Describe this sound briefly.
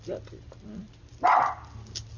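A dog barking repeatedly, in short runs of barks with pauses between.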